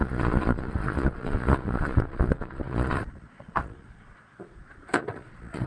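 Pickup truck rolling over a dirt lot with a dense rumble and many small rattles from the load in its bed, then stopping about three seconds in. A few separate sharp knocks and clicks follow.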